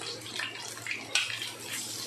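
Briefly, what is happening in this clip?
Chicken seekh kebabs shallow-frying in hot oil in a pan, the oil sizzling steadily, with a couple of sharp clicks as a spatula turns them.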